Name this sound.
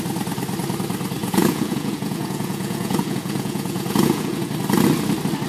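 motorcycle engine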